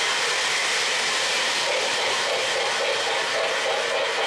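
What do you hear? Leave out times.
O-gauge model trains running on three-rail track: a steady rumble and whir of metal wheels and electric motors as a model steam locomotive pulls freight cars past.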